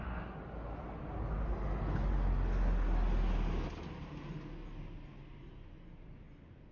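Street traffic: a motor vehicle passes close by with a low rumble, loudest about two and a half to three and a half seconds in, then fading away.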